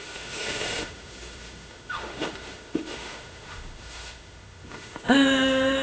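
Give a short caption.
Soft rustling and light handling noises as a purse is drawn out of a cloth drawstring dust bag, with a few faint clicks.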